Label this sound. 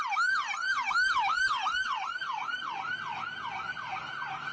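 siren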